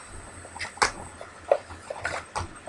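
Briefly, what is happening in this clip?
Cardboard and plastic packaging of a DVD box set being handled.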